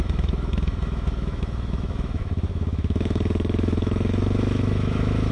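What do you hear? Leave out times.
Yamaha Raptor 660R ATV's single-cylinder four-stroke engine running on and off the throttle, its revs rising and falling.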